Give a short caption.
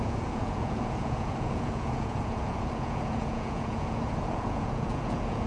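Steady road traffic noise from vehicles on the street, with a constant low hum underneath.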